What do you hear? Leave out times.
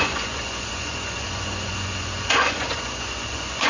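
1972 Johnson 6 hp two-stroke outboard being pull-started with its lower unit in a tank of water: several short yanks of the starter cord.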